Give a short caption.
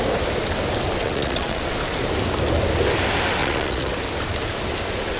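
Waterfall: a steady rush of falling water with fine splashing, swelling and easing slightly in strength.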